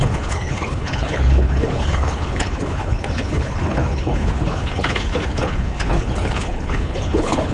Zürich, Rote Fabrik, Schweiz - Wassersteg
Quietschen des Steges.
Zürich, Switzerland